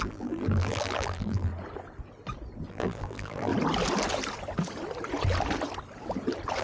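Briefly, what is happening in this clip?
Kayak paddle strokes in icy water.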